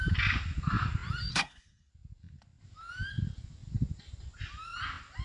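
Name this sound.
air rifle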